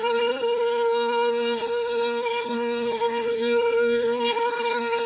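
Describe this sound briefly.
Sentry 10V outdoor warning siren sounding the steady Alert signal: one unbroken, level tone with no rise or fall in pitch.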